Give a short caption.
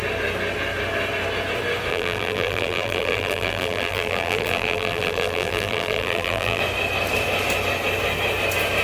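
Lionel Vision Line Challenger O-scale model steam locomotive running steadily on three-rail track. The sound is an even mechanical running noise with no breaks.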